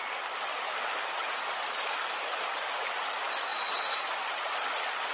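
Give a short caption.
Nature-sounds recording of running water with birds singing over it.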